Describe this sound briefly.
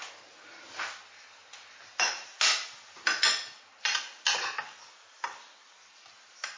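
Metal cutlery and kitchen utensils clinking and clattering as they are rummaged through and picked up: a string of separate sharp clinks and knocks, some in quick clusters.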